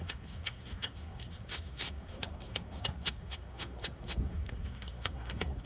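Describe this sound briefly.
A small bristle brush scratching quickly over a scalp to loosen dandruff flakes.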